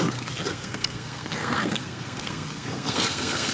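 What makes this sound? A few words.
macaque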